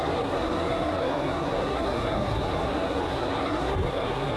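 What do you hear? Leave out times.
Ripcord by iFly vertical wind tunnel running: a loud, steady rush of air with a constant low fan hum and a thin high whine.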